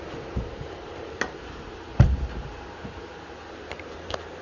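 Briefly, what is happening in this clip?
Camera handling noise: a few scattered knocks and clicks as the camera is moved about.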